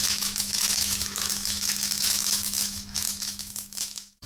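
Clear plastic sheet crinkling as it is wrapped by hand around a candy lollipop: a dense run of small crackles, thinning out after about three seconds. A steady low hum runs under it and stops just past four seconds.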